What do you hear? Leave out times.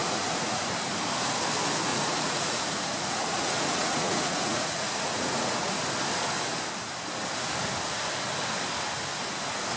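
Ocean surf.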